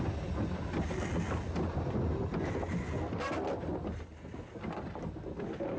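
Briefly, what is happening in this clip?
Industrial saddle-tank steam locomotive built in 1938, shunting slowly with dead steam locomotives in tow. There are intermittent noisy exhaust puffs, knocks and clanks, and wheels clicking over the rail joints over a low rumble.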